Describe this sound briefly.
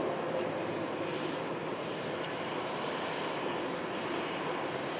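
Airbus A320-200 airliner's jet engines through touchdown and the landing roll.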